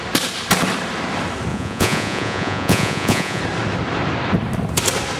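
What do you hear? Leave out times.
Fireworks and firecrackers going off in quick succession: many sharp bangs and crackling.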